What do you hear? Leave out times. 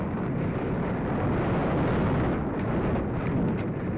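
Steady wind rushing over the microphone of a bicycle-mounted action camera while riding, with tyre and road rumble underneath. A few soft knocks come through from bumps in the path.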